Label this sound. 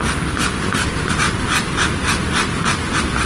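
pastel pencil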